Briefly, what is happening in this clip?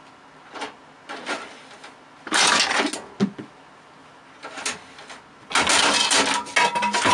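Intermittent clattering and knocking.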